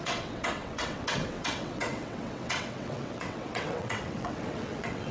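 A fork pricking rolled-out dough on a marble countertop: a run of sharp taps, about two or three a second and unevenly spaced, as the tines strike through the dough onto the stone. The dough is being docked so the papri won't puff up.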